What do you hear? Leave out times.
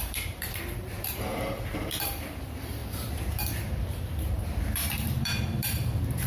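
Spoons and plates clinking during a meal.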